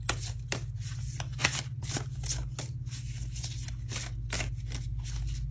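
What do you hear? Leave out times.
An Affirmators! affirmation card deck being shuffled by hand.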